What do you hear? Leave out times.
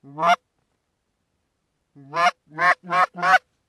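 A hand-blown goose call sounding short honks with a break upward in pitch.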